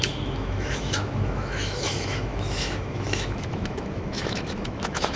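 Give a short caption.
Close-up eating sounds: chewing and mouth clicks while eating smoked pork and rice by hand, with fingers working rice on a steel plate.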